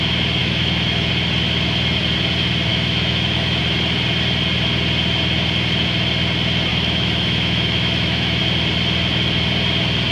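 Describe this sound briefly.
Light aircraft's engine and propeller running as a steady, unchanging drone, heard from inside the cabin in cruise.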